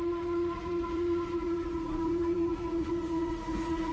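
Steam locomotive's whistle sounding one long steady blast, a chord of several pitches held without a break, over the low rumble of the moving train.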